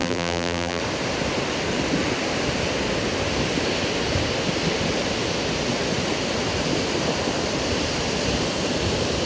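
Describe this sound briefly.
Ocean surf breaking and washing up a sandy beach, a steady rush of noise with no let-up.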